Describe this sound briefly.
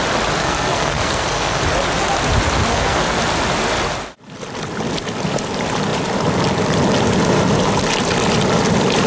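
Hot spring water flowing and bubbling.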